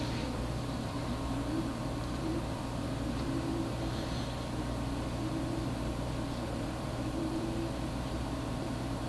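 Steady low hum with a faint hiss: background noise of running equipment in a small room.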